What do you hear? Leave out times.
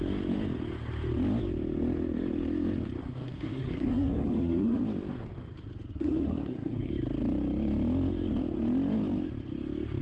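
Enduro dirt bike engine revving hard and easing off over and over as it is ridden at racing pace.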